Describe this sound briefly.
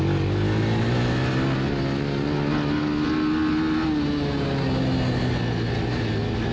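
Honda TRX90 ATV's small four-stroke single-cylinder engine running under throttle, heard close up from the rider's helmet.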